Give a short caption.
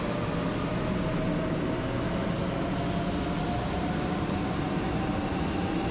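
JR West 500 series Shinkansen train running, a steady rumble and rush of running noise.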